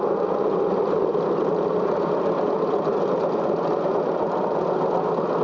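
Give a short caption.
Cine film projector running with a steady mechanical whirr and clatter.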